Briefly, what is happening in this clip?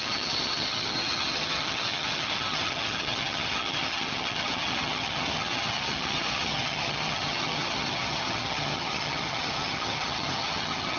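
Jet airliner engines running with a steady, loud roar that slowly fades.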